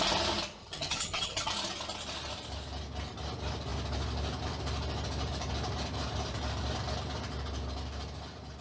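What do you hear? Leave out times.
Supercharged 565-cubic-inch big-block Chevrolet V8 with fuel injection on an engine dyno, running through open headers.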